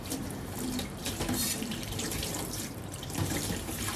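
Water running from a tap, with irregular splashing, and one sharp knock about three and a half seconds in.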